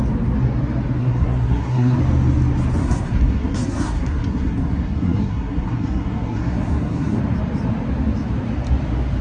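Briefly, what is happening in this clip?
Street traffic.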